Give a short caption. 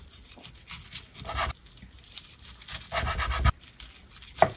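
Knife slicing through spam musubi (seaweed-wrapped rice, egg and spam) on a wooden cutting board. There are about five separate sawing cuts with a crisp rasp through the nori, several ending in a dull knock as the blade meets the board.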